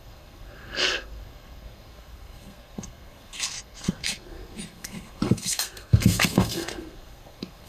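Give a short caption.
Paper and card being handled for scrapbooking: irregular bursts of crisp rustling, scraping and clicking, with short pauses between them.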